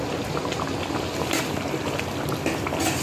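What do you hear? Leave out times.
Thick chickpea gravy simmering and bubbling in a metal pan, with a steel spoon clinking and scraping against the pan as it is stirred.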